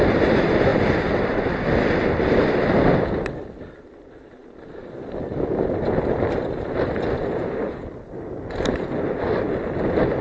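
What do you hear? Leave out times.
Wind buffeting a helmet-camera microphone, mixed with the rolling rattle of a Giant Glory downhill mountain bike on a loose dirt trail.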